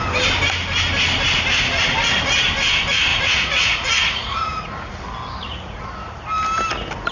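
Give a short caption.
Waterfowl calling.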